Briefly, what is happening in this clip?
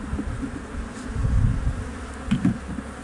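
Honeybees buzzing as a steady hum over an opened hive during a honey harvest, with scattered light clicks and knocks.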